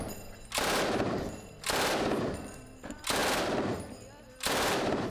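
IWI Negev 5.56 mm belt-fed light machine gun firing short fully automatic bursts. The tail of one burst is heard at the start, then four more bursts, each about half a second to a second long, come roughly a second apart.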